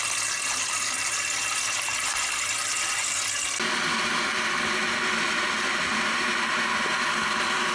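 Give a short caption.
A few short crinkles of a foil snack wrapper.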